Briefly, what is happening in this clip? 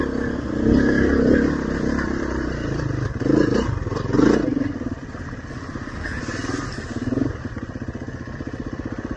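Off-road motorcycle engine heard from on board as it is ridden over a rough track, its pitch rising and falling with the throttle, with intermittent clatter.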